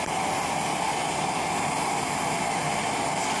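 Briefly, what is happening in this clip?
Propane torch burning steadily in a tin-can melting furnace, a constant hiss.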